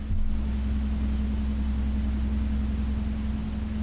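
Bass boat's electric trolling motor humming steadily, with a single low thump about half a second in.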